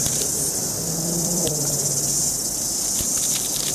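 Steady high-pitched insect chorus, with a few light clicks as the papery wasp-nest comb is handled.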